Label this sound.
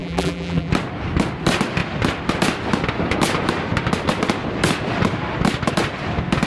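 fireworks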